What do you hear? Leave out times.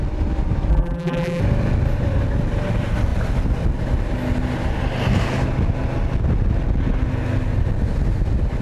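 Kawasaki Versys 650's parallel-twin engine running under way on a rough, unpaved road.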